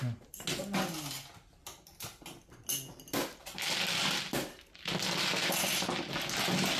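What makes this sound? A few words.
mahjong tiles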